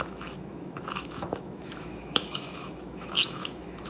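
Homemade slime being kneaded and pulled off the fingers by hand: scattered soft sticky clicks and crackles, with a few sharper snaps spread through.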